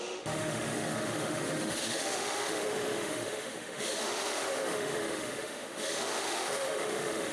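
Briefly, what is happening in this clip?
Car engine revving hard.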